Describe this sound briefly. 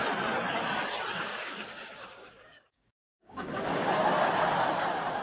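Recorded sitcom laugh track: studio audience laughter played as a run of short separate clips, each breaking out and dying away, with brief silent gaps between.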